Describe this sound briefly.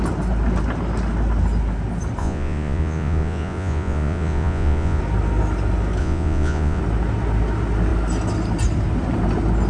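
Heavy diesel earthmoving machinery running steadily, a deep continuous engine drone, with a few light knocks now and then.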